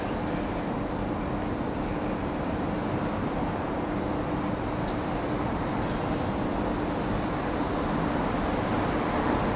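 Steady outdoor evening ambience: a continuous high-pitched insect trill over an even low rumble and a faint steady hum, getting slightly louder near the end.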